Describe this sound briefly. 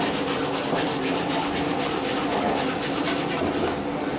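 Steel palette knife scraping and smearing oil paint in quick repeated strokes, working the paint across the palette and the canvas.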